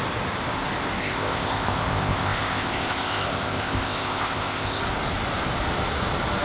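Z3-class tram rolling past on its rails, heard over steady road traffic. A low hum runs under an even wash of traffic noise, with no sharp knocks or squeals.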